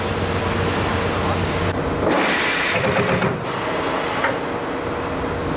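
Fuel valve pressure-test rig hissing steadily under high pressure. About two seconds in, a louder, fluttering hiss starts and lasts about a second and a half, and a short tick follows a second later.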